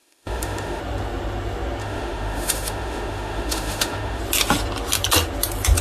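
Clear adhesive tape pulled off a dispenser, torn and pressed around a small plastic part: a scatter of short crackles and clicks over a faint low hum that starts about half a second in.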